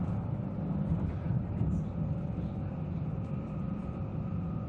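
Steady running noise of a DB class 646 (Stadler GTW) diesel multiple unit at speed, heard inside the passenger saloon: a low rumble of engine and wheels on rail, with a faint steady whine above it.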